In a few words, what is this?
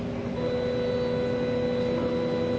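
electric motor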